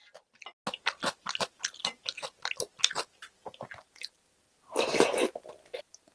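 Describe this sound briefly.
Someone eating spicy jjamppong ramyeon from a wooden ladle.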